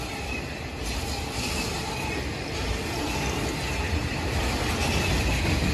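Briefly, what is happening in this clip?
Freight train's diesel locomotive horn sounding a short blast.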